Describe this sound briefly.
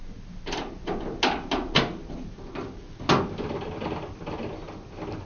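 Hand screwdriver driving screws to fix a dishwasher's sheet-metal side panel back on: light clicks and scraping of screws and panel, with a few sharper metallic knocks.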